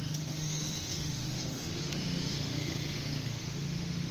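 A steady low mechanical hum, like a motor or engine running.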